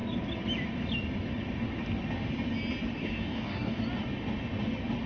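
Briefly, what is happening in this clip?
Passenger train of LHB coaches rolling past at speed: a steady rumble of wheels on the track.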